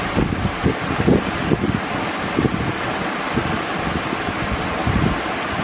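Steady rushing air noise with irregular low buffeting on the microphone.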